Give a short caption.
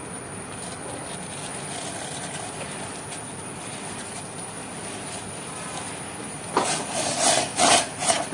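Steady hiss of liquid bubbling in a stainless steel pot on a gas burner.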